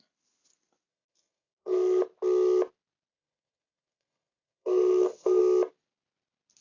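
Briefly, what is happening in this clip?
Telephone ringback tone.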